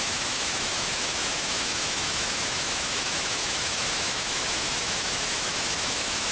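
Analog television static: a steady, even hiss of white noise, strongest in the treble.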